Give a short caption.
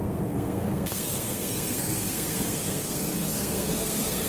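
Compressed-air spray gun hissing steadily as it sprays matte clear coat onto a car body.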